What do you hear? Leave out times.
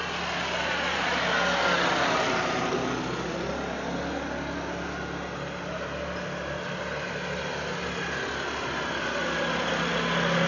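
Road traffic: motor vehicles driving past on the street, their engine hum swelling and fading.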